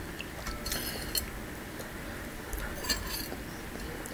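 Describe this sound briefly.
Someone eating pozole from a spoon: chewing and several short slurps.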